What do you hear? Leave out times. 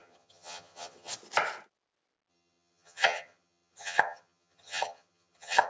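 Kitchen knife cutting a carrot on a wooden cutting board: sharp knocks of the blade through the carrot onto the board.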